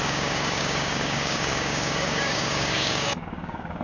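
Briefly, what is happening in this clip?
HH-60M Black Hawk helicopter's rotor and engine noise, running steadily.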